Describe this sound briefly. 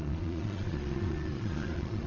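Tigercat 822 feller buncher running steadily, its engine and hydraulics heard from inside the cab as an even hum.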